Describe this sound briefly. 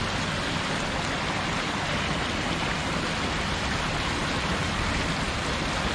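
Steady splashing of water from a hose pouring onto fish-feed pellets in a metal basin, with the surface of a crowded catfish tank churning alongside.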